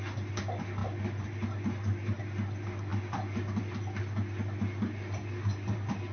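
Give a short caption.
Hands patting and pressing pizza dough flat on a floured countertop.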